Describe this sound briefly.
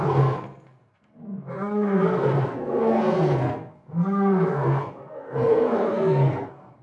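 Lion roaring.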